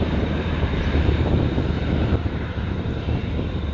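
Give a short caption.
QantasLink Bombardier Dash 8-300 twin turboprop at takeoff power, its engines and propellers running loud and continuous through the takeoff roll and lift-off.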